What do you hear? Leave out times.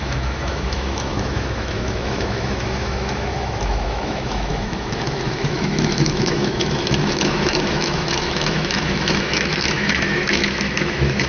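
TT-scale model train running on the layout.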